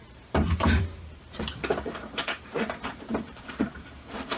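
Hard items set down on a table, with a sharp knock just under a second in, then scattered clicks, scrapes and cardboard rustling as hands reach into a cardboard box, with another knock near the end.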